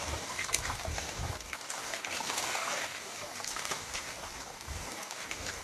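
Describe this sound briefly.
Shallow tidal river water trickling among stones, full of small splashes and clicks.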